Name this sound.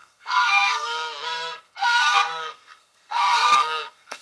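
goose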